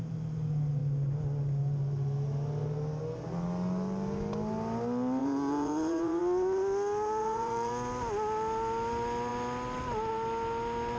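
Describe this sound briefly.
Motorcycle engine heard from an onboard camera, its pitch falling as it slows into corners and rising as it accelerates out, several times over.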